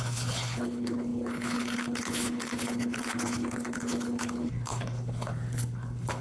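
Scissors cutting through heavy 110-pound cardstock: a quick series of short, crisp snips.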